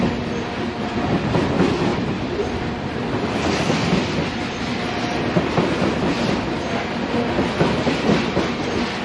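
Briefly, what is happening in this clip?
BNSF freight train of covered hopper cars rolling steadily past, a continuous rumble of steel wheels on rail with a fast clicking over the rail joints.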